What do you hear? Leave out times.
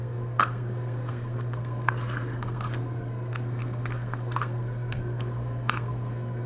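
Kitchen knife cutting raw pork tenderloin into chunks on a flexible plastic cutting board.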